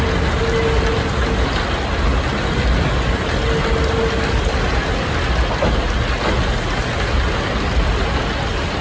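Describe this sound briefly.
Electric train rolling slowly through the station yard at a distance.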